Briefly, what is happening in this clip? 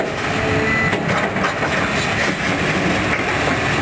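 Caterpillar 320D2 hydraulic excavator working: its diesel engine runs continuously under load as the boom, arm and bucket move.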